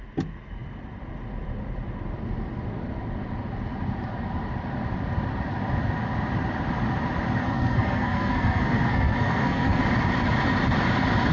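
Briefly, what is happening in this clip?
Mitsubishi Outlander PHEV's climate control starting up by remote command, heard from inside the cabin.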